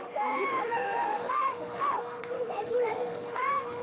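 Several voices chattering and calling out at once, mostly high-pitched, over a steady high hum.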